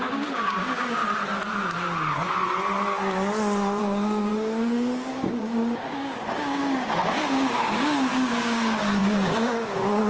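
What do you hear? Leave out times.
Škoda Fabia S2000 rally car's engine revving hard, its pitch climbing and dropping again and again through gear changes and lifts, with tyre squeal in the corners.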